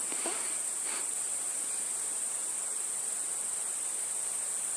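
A chorus of grasshoppers singing: a steady, high-pitched chirring that does not let up.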